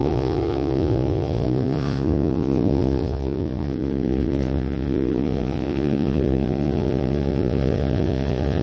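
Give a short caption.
Motorcycle engine running while the bike is ridden, its pitch rising and falling with the throttle.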